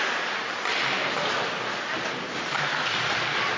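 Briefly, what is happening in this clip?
Ice hockey play in an indoor rink: a steady wash of skate, stick and crowd noise.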